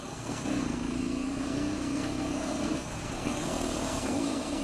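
Motorcycle engine running steadily while being ridden, with a heavy low rumble underneath; the engine note breaks briefly about three seconds in and rises and falls again near the end.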